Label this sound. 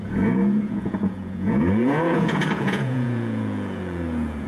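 car engine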